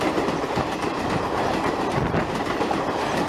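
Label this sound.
passenger train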